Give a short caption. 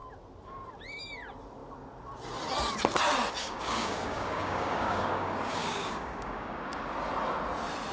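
Young nursing kittens mewing.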